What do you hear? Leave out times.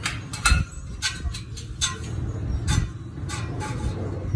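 Irregular sharp metallic clicks and ticks from a spoked motorcycle wheel being trued in a truing stand, a spoke wrench working the spoke nipples and the wheel turned by hand. A low steady hum runs underneath.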